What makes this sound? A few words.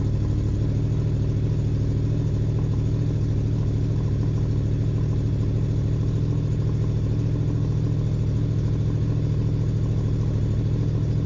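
motorcycle engine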